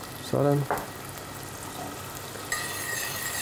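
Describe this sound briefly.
Brown butter sauce with chopped onion, hazelnuts and freshly added soy sauce sizzling in a saucepan while it is stirred with a spoon.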